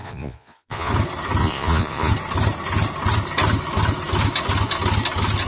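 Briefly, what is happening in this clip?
Massey Ferguson 5245 DI three-cylinder diesel tractor engine running under load while pulling a loaded trolley, with an even, rapid pulsing beat.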